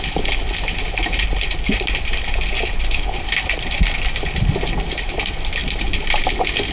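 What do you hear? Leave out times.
Underwater ambience of the sea: a steady crackle of faint clicks and ticks over a low rumble.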